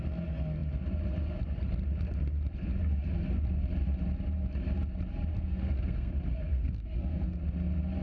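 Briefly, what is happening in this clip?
Sand rail dune buggy's engine running hard under load, its revs rising and falling several times as it drives.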